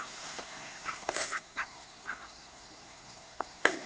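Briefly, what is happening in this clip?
Short animal calls repeating at irregular intervals.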